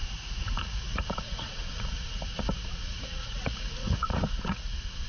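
Water splashing and lapping right at a handheld action camera held just above a pool, over a steady low rumble, with a series of short sharp knocks, the strongest just before the end.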